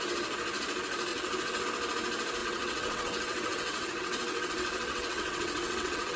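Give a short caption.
Home-movie film projector running steadily: a constant mechanical whir with a few steady tones.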